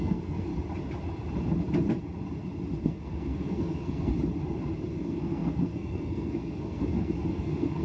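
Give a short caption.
Train running along the track: a steady low rumble of wheels on rails, with a few faint clicks.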